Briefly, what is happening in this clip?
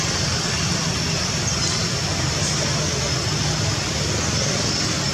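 Steady low background rumble at an even level.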